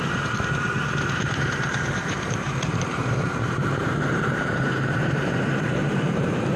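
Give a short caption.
Model train rolling along the track, heard from a camera car riding in the train.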